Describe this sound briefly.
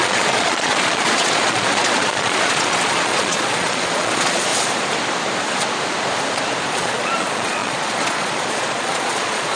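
Shallow rocky river rushing over stones: a steady rush of water that eases slightly later on, with a few faint ticks over it.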